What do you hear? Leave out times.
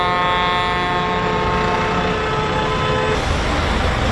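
Tractor horns honking in protest: long held blasts at a few different pitches.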